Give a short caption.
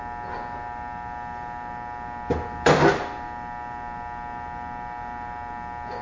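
A steady motor hum with several overtones throughout.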